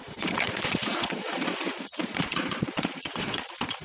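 Golden retriever puppy's quiet noises in her sleep: a run of soft clicking and smacking sounds, with a brief thin squeak near the end.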